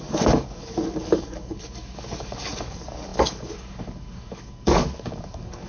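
Shrink-wrapped cardboard trading-card hobby boxes being lifted out of their shipping case and set down on a table: a few knocks, the loudest about four and a half seconds in, with light handling rustle between.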